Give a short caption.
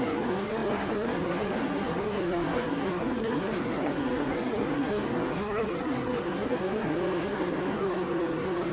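Propane burner flames giving a loud, steady rushing noise.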